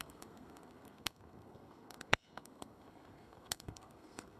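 Wood fire crackling, with irregular sharp snaps and pops, the loudest about halfway through.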